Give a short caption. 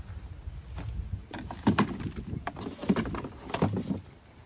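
Irregular knocks, clicks and rustling.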